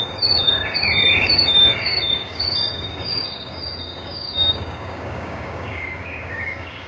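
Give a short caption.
Birdsong ambience: rapid series of high, repeated chirps over a soft outdoor hiss.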